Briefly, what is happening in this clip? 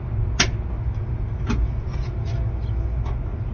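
Scattered knocks, clicks and light rattles of hands working on parts and wiring overhead, a few sharper knocks standing out, over a steady low rumble.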